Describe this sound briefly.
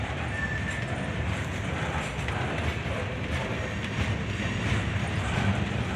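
Ballast hopper cars of a freight train rolling past, a steady rumble and clatter of steel wheels on the rails, with brief high wheel squeals now and then.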